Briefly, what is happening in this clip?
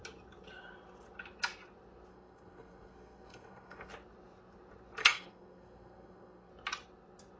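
A handful of short, sharp plastic clicks and knocks.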